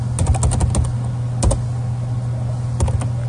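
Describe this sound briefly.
Computer keyboard keys clicking as a short command is typed, in irregular clusters of keystrokes, over a steady low hum.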